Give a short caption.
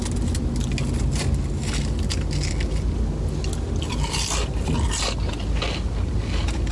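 A person chewing and crunching on fries with their mouth, in several short bursts, over a steady low hum.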